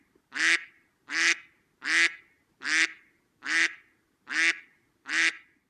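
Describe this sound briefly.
Farm animals calling.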